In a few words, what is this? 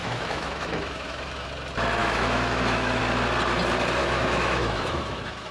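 telehandler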